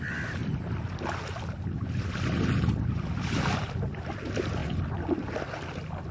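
Outdoor wind noise buffeting the microphone: an uneven low rumble with rushing noise that swells a few times. A short chirp comes near the start.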